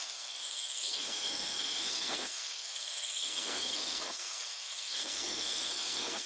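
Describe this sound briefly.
Handheld circular saw running at full speed and making about six short, shallow cuts into a wooden board, its blade depth set low; the motor dips in pitch under each cut and speeds back up between cuts.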